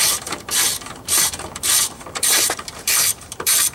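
Hand ratchet clicking in quick, even back-and-forth strokes, about seven in four seconds, as it backs out one of the three upper strut mount bolts on a front strut.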